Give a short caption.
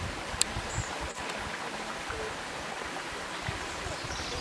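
Sycamore Canyon Falls' thin stream of water running and trickling over rock ledges into a pool, a steady hiss of water.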